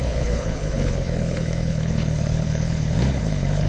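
Suzuki GSX-R1000 K7's inline-four engine running steadily under way. Its note dips and recovers briefly a little past three seconds in.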